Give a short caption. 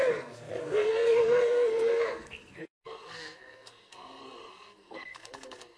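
Wild boar squealing in distress as a tiger attacks it.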